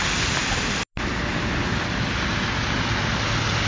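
Steady hiss of water spilling down an artificial rock waterfall, dropping out for an instant about a second in.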